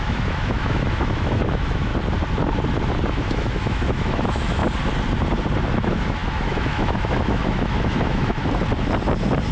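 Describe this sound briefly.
Steady wind noise buffeting the microphone of a bicycle-mounted onboard camera while riding.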